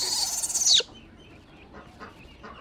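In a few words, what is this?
monkey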